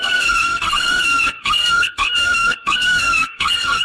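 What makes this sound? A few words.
animal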